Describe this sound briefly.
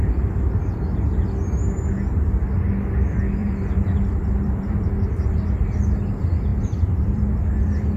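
Steady low outdoor rumble with a faint held hum, and birds chirping faintly now and then.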